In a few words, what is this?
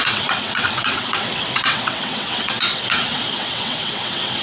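spoon stirring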